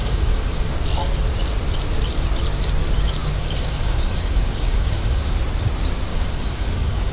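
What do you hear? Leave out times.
Outdoor ambience: a low wind rumble under continuous high-pitched chirping from small animals.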